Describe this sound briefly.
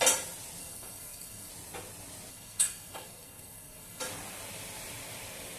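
Steel spoon scraping and knocking against a non-stick frying pan as stir-fried broccoli is tipped out into a bowl: several sharp clinks.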